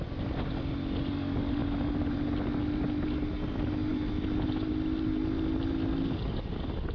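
Motorcycle riding at steady speed, with heavy wind rush on the helmet microphone. A steady engine drone holds one pitch for about six seconds and stops near the end.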